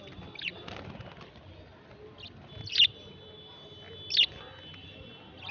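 Caged budgerigars chirping: short, sharp high calls every second or so, with two louder ones about two and a half and four seconds in.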